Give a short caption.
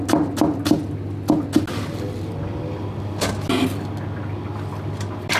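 Kitchen knife shredding cabbage on a plastic cutting board.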